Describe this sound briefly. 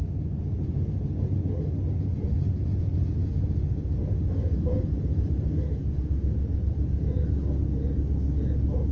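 Running noise inside an ES2G Lastochka electric train in motion: a steady low rumble of wheels on rails.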